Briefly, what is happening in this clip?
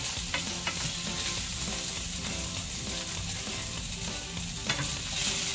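Pork spare ribs sizzling in hot oil in a non-stick frying pan, fried golden brown, while a wooden spatula and chopsticks stir and lift them out. A few sharp clicks of the utensils come through the steady sizzle.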